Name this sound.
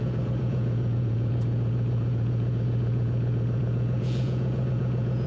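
car exhaust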